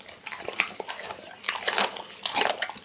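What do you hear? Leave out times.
Pit bull chewing and biting raw meat and bone close to a microphone: wet smacking with crunching bites.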